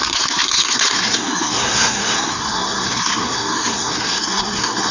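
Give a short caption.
Gas camping stove burner hissing steadily under a metal pot.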